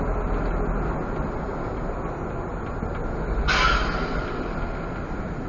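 Irisbus Citelis CNG city bus heard from the cab, its engine and road noise running steadily, with one short, loud hiss of air about four seconds in, typical of the air brakes venting.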